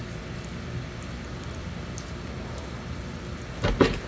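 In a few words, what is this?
rain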